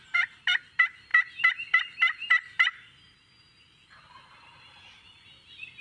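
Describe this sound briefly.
Turkey calls.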